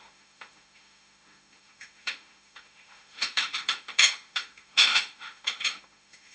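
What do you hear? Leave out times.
Cutlery and dishes clinking and clattering irregularly, in bunches of quick light clinks with short quieter gaps between.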